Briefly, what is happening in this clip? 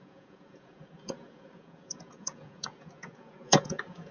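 Computer keyboard keystrokes.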